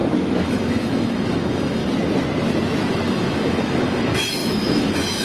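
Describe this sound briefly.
Freight train cars rolling past in a steady rumble.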